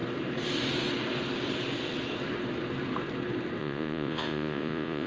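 Water poured into a hot wok of frying chilies and tomato hisses and sizzles for about two seconds, starting about half a second in, then the sauce simmers as a metal spatula stirs it, with one sharp clink of the spatula on the wok near the end. A steady low hum runs underneath.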